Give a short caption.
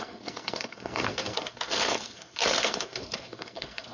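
A metal zipper on a woven leather purse being pulled open in short rasping runs, with rustling as the bag is handled.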